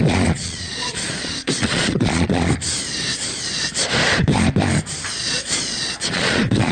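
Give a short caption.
Two beatboxers performing together into handheld microphones, amplified through a PA. A fast run of mouth-made kick and snare clicks is mixed with wobbling vocal bass and warbling higher tones.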